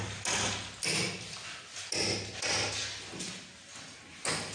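Heavy knocks, about five at uneven intervals, each dying away briefly in the bare tiled room.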